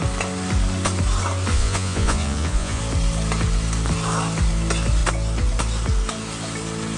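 Chopped onion, ginger-garlic and grated capsicum sizzling in hot oil in a kadai, stirred with a steel spatula that clicks and scrapes against the pan again and again. A low steady hum sits underneath.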